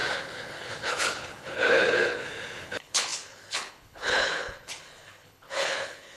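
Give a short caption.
A boy breathing hard in short gasps, faint.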